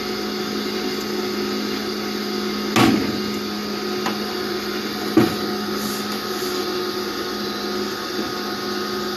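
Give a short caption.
Steady electrical hum of an egg incubator's fan, with several sharp knocks and clicks from handling the incubator and eggs.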